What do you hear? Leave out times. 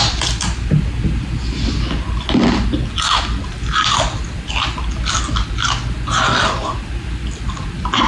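Mouth sounds of a person biting into and chewing a raw jalapeño pepper stuffed with cream cheese and topped with crushed Takis rolled tortilla chips.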